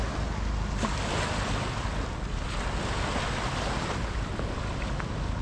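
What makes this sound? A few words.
ocean waves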